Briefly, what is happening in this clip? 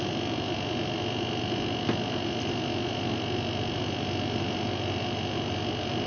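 Carrier window air conditioner running steadily with its refrigerant just topped up.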